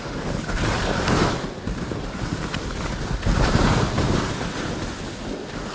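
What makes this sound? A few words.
skis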